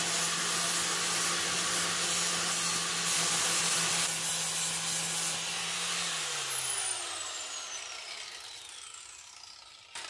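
Electric angle grinder with an abrasive disc scuffing the sheet-metal rear seat bulkhead, exposing the spot welds. The motor runs steadily at full speed, is switched off about six and a half seconds in and winds down with a falling whine, and a couple of light knocks follow near the end.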